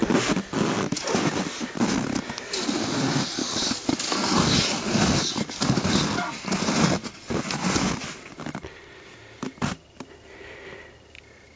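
Cross-country skis sliding and scraping over wind-crusted snow in a steady stride rhythm, a swish every half second or so, then stopping about nine or nine seconds in.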